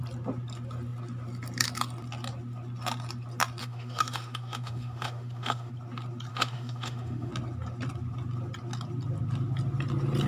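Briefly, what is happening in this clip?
Crisp crackling and clicking of deep-fried pork skin being broken apart by hand, with small knocks of handling at the plate, over a steady low hum.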